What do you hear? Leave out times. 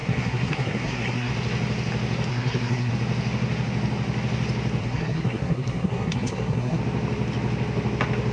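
An engine running steadily at low revs with an even, unchanging pitch.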